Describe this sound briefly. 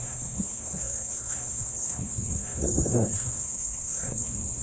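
A steady, high-pitched chorus of insects, crickets or cicadas, chirring without a break.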